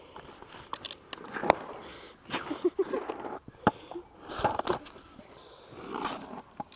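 Handling noises at an inline skate being tightened on a child's foot: scattered clicks, knocks and scuffs of the buckle and straps, with a brief vocal sound about three seconds in.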